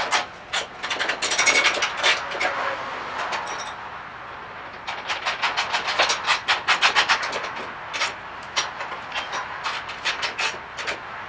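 Socket ratchet clicking in quick runs as towbar mounting bolts are tightened, with a short pause about three and a half seconds in and slower, scattered clicks toward the end.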